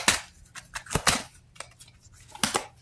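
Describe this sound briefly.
Tarot cards being handled as the next card is drawn.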